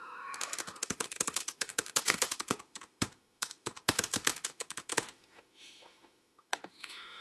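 Typing on a computer keyboard: a quick run of key clicks lasting about four and a half seconds, then a few scattered keystrokes near the end.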